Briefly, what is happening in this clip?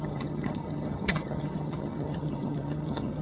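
A 5-inch gauge ride-on miniature locomotive, modelled on a North British diesel shunter, running along its track: a steady low mechanical hum and rumble from its drive and wheels, with scattered clicks from the wheels on the rails.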